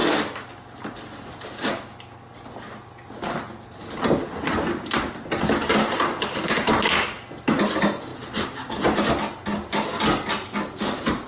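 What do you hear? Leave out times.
A dog worrying at a small cardboard box: irregular scraping, rustling and tapping of cardboard.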